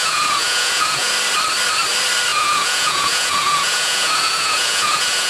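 Handheld belt sander clamped upside down in a vise, running continuously with its trigger zip-tied on, sanding the edge of a laminated plywood ring. A steady whine with strong hiss, its pitch wavering a little.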